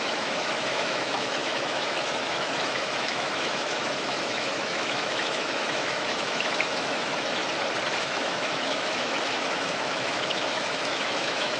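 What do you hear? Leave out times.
Steady running, splashing water in a home pond, unchanging throughout, with a few faint brief clicks.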